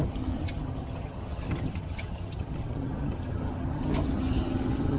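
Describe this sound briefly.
A car driving on a rain-wet road, heard from inside: a steady engine and road rumble with passing swishes of tyre spray.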